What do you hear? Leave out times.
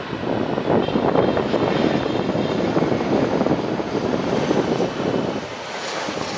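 Airbus A321-211's CFM56 jet engines rumbling as the airliner passes low on approach, with a faint whine over the rough noise.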